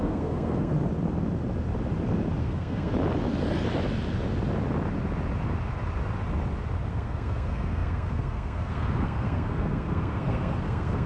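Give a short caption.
Wind buffeting the microphone on a moving motorbike, a steady low rumble with the bike's engine and road noise underneath.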